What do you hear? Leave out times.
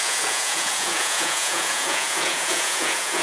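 Hudswell Clarke 0-6-0 saddle-tank steam locomotive working hard as it passes.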